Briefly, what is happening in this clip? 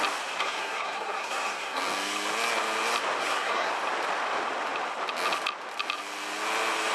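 Dirt bike engine pulling hard along a dirt trail, its pitch climbing again and again as the rider accelerates and shifts, under a heavy rush of wind on the camera, with scattered knocks from the bike bouncing over the rough track.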